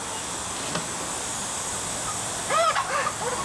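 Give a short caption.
Gray junglefowl rooster calling.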